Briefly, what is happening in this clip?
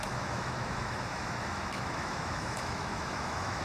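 Steady outdoor traffic noise, an even rush.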